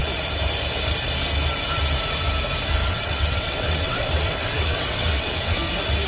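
Handheld long-wand gas torch burning steadily: a loud, even hiss of the flame with a fluttering low roar under it.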